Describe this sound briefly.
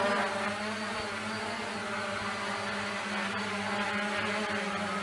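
Small quadcopter's electric motors and propellers buzzing steadily as it hovers.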